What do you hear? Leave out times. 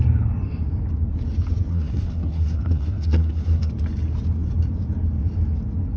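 Light metal clicks and small handling scrapes as a hex key turns the set screw in a steel rifling cutter body, over a steady low hum.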